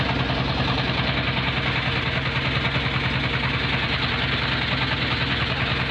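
A small wooden fishing boat's engine running steadily while the boat is underway, with a fast, even throb.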